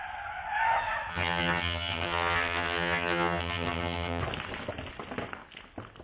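A car crash: a wavering squeal, then a hard impact about one and a half seconds in, a louder crunching and scraping stretch, then scattered clattering that dies away.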